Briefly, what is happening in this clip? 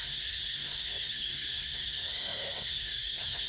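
A steady high insect drone.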